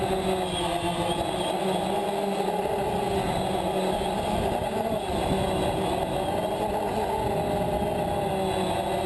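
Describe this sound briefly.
DJI Phantom quadcopter's motors and propellers buzzing steadily, heard up close from the GoPro mounted on the drone, the pitch wavering slightly as it manoeuvres.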